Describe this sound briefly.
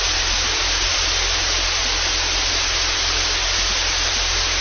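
Loud, steady static hiss spread evenly across all pitches, with a low hum beneath it and no other distinct sound.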